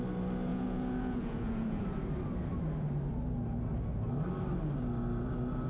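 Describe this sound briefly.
1964 Mini Cooper S four-cylinder A-series race engine driven hard, climbing in pitch as it accelerates through the gears.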